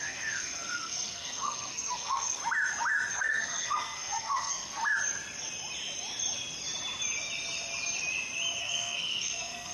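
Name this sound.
sparrow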